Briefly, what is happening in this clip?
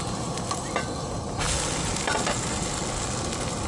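A vegetable pancake frying in oil in a nonstick frying pan, sizzling steadily, with a few sharp taps and clicks of a spatula against the pan.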